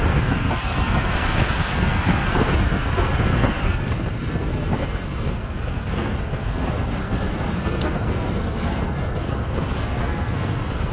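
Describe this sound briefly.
Wind buffeting the microphone of a bike-mounted camera on a road bike riding at race speed.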